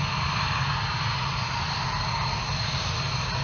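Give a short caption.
Dassault Mirage 2000 fighter jets taxiing, their single SNECMA M53 turbofan engines giving a steady high-pitched whine over a low rumble.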